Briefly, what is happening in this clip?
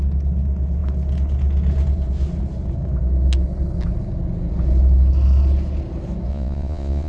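Steady low rumble of a passenger train running along the track, heard from inside the carriage.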